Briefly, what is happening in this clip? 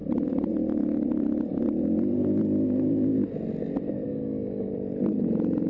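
Big-bore Yamaha YZ125 two-stroke dirt bike engine under hard throttle, its pitch climbing and dropping over and over as the rider accelerates and shifts through the gears. It is heard close up from the camera on the bike, with a few sharp knocks over the engine.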